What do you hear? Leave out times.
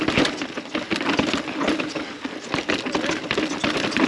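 Mountain bike clattering over a rough, rocky trail: a dense, irregular run of knocks and rattles.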